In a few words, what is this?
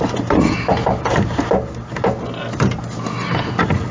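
hose clamp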